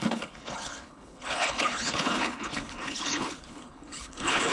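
Scale RC rock crawler's electric motor and geared drivetrain whirring in short stop-start bursts as it climbs rock, loudest in the first half-second.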